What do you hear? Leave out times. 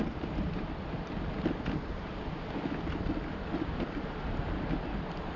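Steady wind rushing on the microphone of a moving e-bike, with the rolling noise of its tyres on an asphalt road.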